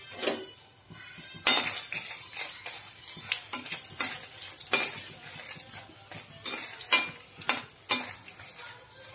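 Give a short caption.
A steel ladle scraping and clanking against a black wok, stirring dried red chillies as they fry in oil, with a faint sizzle underneath.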